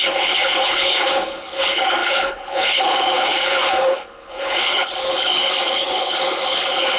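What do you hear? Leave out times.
Wood lathe spinning a banksia pod cast in resin while a turning tool scrapes against it.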